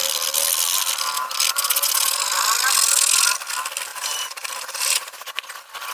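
Graphite pencil scratching on paper in quick back-and-forth shading strokes, a dense rasping hiss that turns fainter and patchier about three and a half seconds in.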